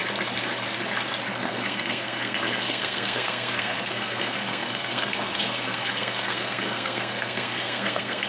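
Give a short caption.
Steady running water, a constant flow trickling and splashing, with a few light knocks.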